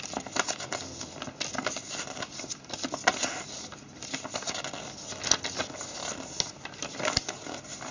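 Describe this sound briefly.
Paper pages of a LEGO instruction booklet being leafed through: a run of faint, short rustles and page flicks.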